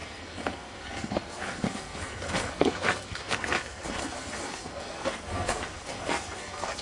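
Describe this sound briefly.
Footsteps of several people walking over stone paving and gritty ground, as irregular scuffs and taps, with faint voices behind them.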